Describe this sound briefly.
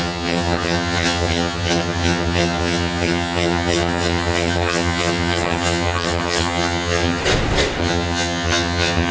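Steam locomotive working a passenger train, its exhaust chuffing in even beats with steam hissing; the beats quicken as it accelerates.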